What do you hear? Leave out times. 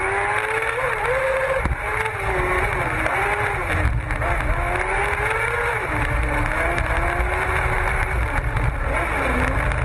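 Onboard sound of a kart cross car's motorcycle engine at race pace, the pitch climbing through the revs and dropping sharply several times at gear changes and lifts for corners. A heavy low rumble of wind and vibration runs under it.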